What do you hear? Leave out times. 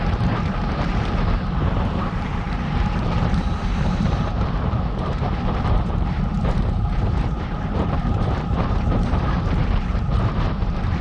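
Continuous wind buffeting on the microphone of a moving bike's camera, mixed with road noise, with two faint steady whining tones underneath.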